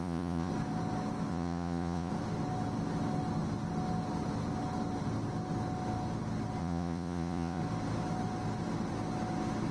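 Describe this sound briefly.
Harbourcat catamaran ferry's diesel engines running steadily: an even drone with a constant higher whine over it.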